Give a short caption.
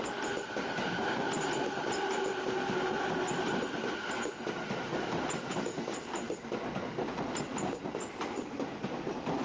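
JR East E217 series electric multiple unit rolling slowly past as it pulls into a station, wheels clicking over the rail joints.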